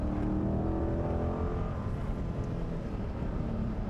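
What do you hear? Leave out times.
The 6.4-litre HEMI V8 of a Dodge Challenger Scat Pack, fitted with a K&N intake, heard from inside the cabin as the car drives.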